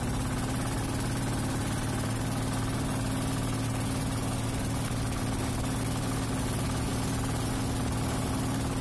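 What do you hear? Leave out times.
Fishing boat's engine running steadily under way, a loud constant drone with the rush of wind and sea over it.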